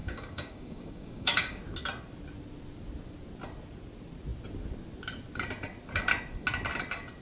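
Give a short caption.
Irregular metallic clicks and clinks, some ringing briefly, as the chain and steel fittings of a homemade bandsaw mill's lift mechanism are tightened by hand with tools.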